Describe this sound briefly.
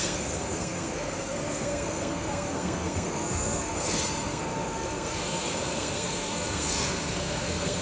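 DMG DMU 50 ERGOline machining centre running, a steady whir and hiss from inside its enclosure.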